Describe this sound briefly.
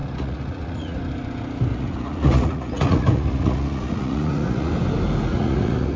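Mack LR garbage truck with a McNeilus side-loader body, its engine running as it moves along the curb and stops, with several short air-brake hisses.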